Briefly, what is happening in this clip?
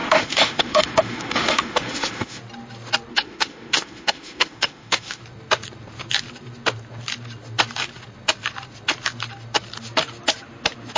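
Broad axe hewing a log.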